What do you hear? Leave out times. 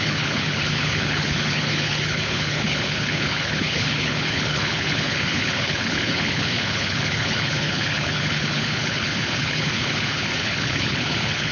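Steady low mechanical hum with a constant hiss over it, unchanging throughout, as heard on the live soundtrack of an old 8mm sound film.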